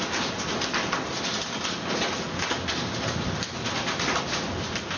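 Steady rain falling, with many close drops striking sharply at irregular moments.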